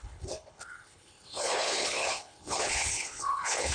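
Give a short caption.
A fan rake scraping dry leaves across a grass lawn.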